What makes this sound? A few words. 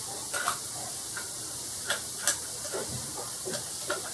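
kitten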